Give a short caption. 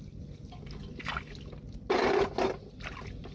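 Hands splashing and sloshing in shallow muddy water while grabbing snails and fish.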